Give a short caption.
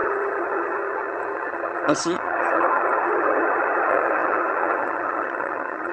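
CB transceiver's loudspeaker hissing with static in USB (single sideband) mode on 27.305 MHz, a weak distant station garbled and barely audible under the noise.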